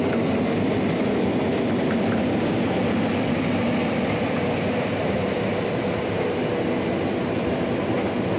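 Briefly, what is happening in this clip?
Case IH 9240 Axial-Flow combine running steadily while harvesting corn with a 16-row corn head, heard from inside the cab as a dense, even mechanical drone with faint scattered ticks.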